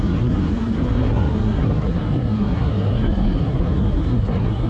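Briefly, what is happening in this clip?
Motorcycle engine running steadily at cruising speed, with heavy wind noise buffeting the microphone.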